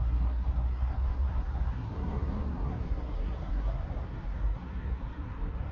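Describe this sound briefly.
Road traffic on a city avenue: a steady low rumble of passing cars.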